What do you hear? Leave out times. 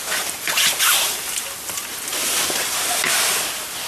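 Flat stone slabs being handled and set into clay mortar: a few short rough scrapes of stone and grit.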